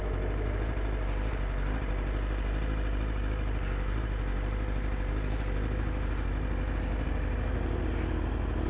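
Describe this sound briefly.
BMW S1000RR sport bike's inline-four engine running at a steady speed while riding, with no clear revving.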